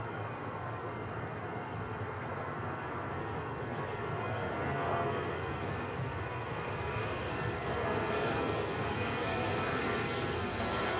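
Boeing 777 on landing approach with its gear down, its two turbofan engines rumbling and growing louder as it comes in low overhead. A steady whine from the engine fans rises out of the rumble from about four and a half seconds in.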